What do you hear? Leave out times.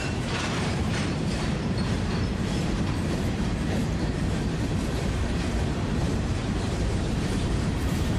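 Freight train rolling past close by: a steady, loud rumble of boxcars and covered hopper cars.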